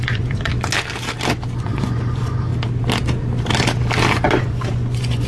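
Clear plastic bag crinkling and rustling in short scattered bursts as hands work it open, with a cluster of crinkles about three and a half seconds in. A faint steady hum runs underneath.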